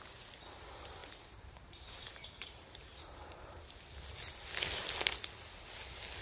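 Kittens climbing a shrub, rustling its leaves and branches in short bursts, loudest about four and a half seconds in and again near the end, over faint outdoor background noise.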